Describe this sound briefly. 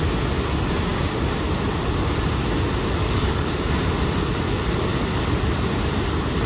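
Loud, steady rush of the Upper Tahquamenon Falls, a wide waterfall pouring over a rock ledge, heaviest in the low end and unchanging throughout.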